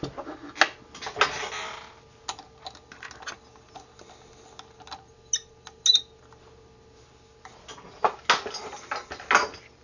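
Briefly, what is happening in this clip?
Metal hand tools and parts clinking and clattering on a workbench, with knocks and rattles as a bare circuit board is clamped into a board holder.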